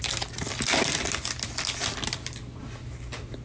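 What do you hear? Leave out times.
Foil wrapper of a trading-card pack being torn open and crinkled in the hands, in a quick series of crackles.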